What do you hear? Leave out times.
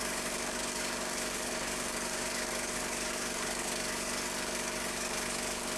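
Steady motor hum with several fixed tones over a hiss, unchanged even across a cut in the picture: the running noise of a film projector while silent home movies are transferred.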